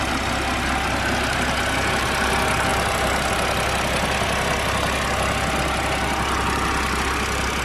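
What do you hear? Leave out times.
BMW N52 straight-six engine idling steadily after the free fix for its hydraulic-lifter tick.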